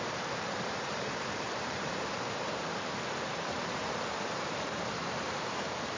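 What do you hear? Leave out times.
Fast mountain river rushing over rocks and small rapids: a steady, unbroken rush of water.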